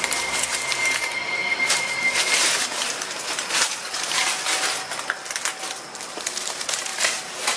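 Footsteps crunching, a string of irregular crunches and crackles. A thin steady high tone sounds through the first two or three seconds.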